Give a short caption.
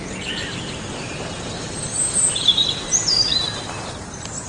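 Birds chirping and whistling over a steady low rumble of truck engines driving past.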